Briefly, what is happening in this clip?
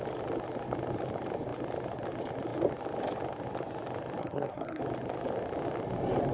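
Truck's diesel engine and road noise heard from inside the cab as it pulls onto the highway and gathers speed.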